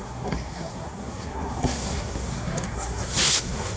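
Handling noise: a sleeve rustling and scraping close to the microphone over a low wind rumble, with a few faint clicks and a brief louder rustle about three and a half seconds in.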